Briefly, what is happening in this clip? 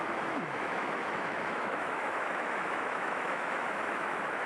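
Steady rush of a small rocky mountain stream tumbling over cascades.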